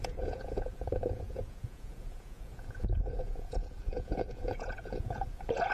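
Water gurgling and sloshing against a submerged camera, muffled, with many short knocks and clicks as a wire-mesh fish trap (bukatot) is handled under water. The loudest knocks come about two and a half seconds in.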